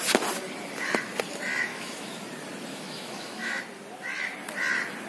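Crows cawing, a string of short repeated caws from about a second in. A few sharp clicks come near the start.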